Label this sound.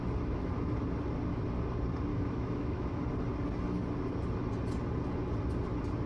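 machine hum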